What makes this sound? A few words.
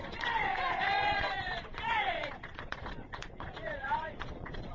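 shouting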